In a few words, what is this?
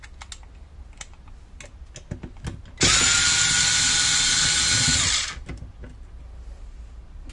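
electric screwdriver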